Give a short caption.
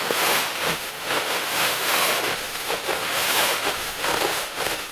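Sleeping bag fabric rustling and crinkling as the bag is pulled from its stuff sack and spread out.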